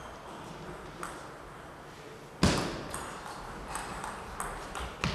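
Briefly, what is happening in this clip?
Table tennis ball clicking against paddles and the table. There are a few light ticks first.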